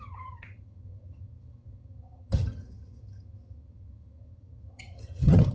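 A budgerigar gives one short chirp at the start. About two and a half seconds in there is a sharp knock, and near the end a louder, deeper thump with a brief rustle.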